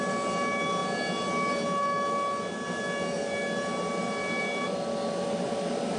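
Felder Format4 Profit H08 CNC router running: a steady high machine whine over a steady hiss, the whine cutting off about four and a half seconds in.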